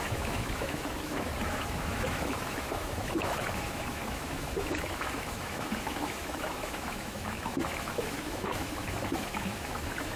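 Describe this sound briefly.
Water lapping against a small boat's hull, with scattered light knocks and clatter as gear is handled on board.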